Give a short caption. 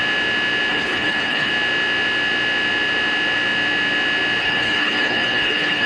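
A steady, unchanging hum with a constant high whine over a light hiss.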